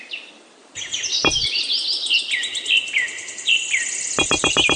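Birds chirping steadily, with two light clicks of small model bricks being set down, one at the start and one about one and a half seconds in. Near the end a fast, even pulse begins.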